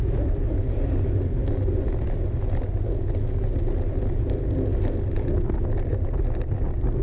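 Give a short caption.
Mountain bike being ridden over a rough trail: a steady loud rush of wind on the microphone and rolling tyres, with many small clicks and rattles from the bike.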